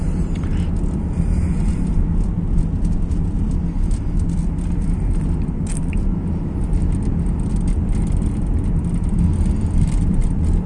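Steady low rumble of road and engine noise inside a car's cabin while driving at low speed.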